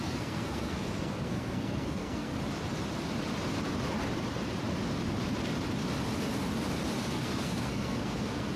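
Sea waves and wind: a steady, low wash of open water with no break in it.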